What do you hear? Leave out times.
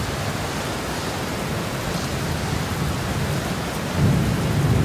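Steady rain with thunder rumbling several times.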